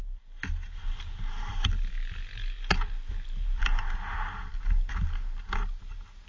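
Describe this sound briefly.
Enduro motorcycle ride heard through a mounted camera: a heavy low rumble of wind buffeting and the bike's running, with sharp knocks and thumps.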